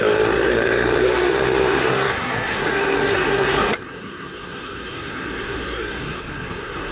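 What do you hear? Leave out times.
Honda Astrea Grand's 100cc four-stroke single-cylinder engine running through a stock, ungutted Honda Absolute Revo muffler while ridden.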